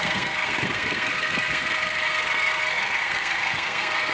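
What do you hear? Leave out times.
Diesel engine of a GAZ Gazelle Next light truck idling steadily.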